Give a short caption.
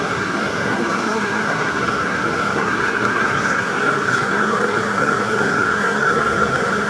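Atlas Copco tank-mounted electric vacuum pump running steadily: a constant mechanical hum with a steady whine over it.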